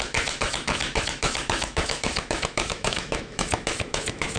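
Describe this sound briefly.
A deck of Lenormand cards shuffled by hand: long runs of rapid, soft card flicks.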